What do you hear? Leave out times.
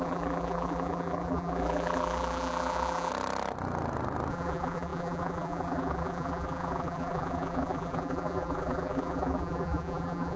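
Triumph Thunderbird motorcycle engine running under way, heard from on the bike with rushing wind noise.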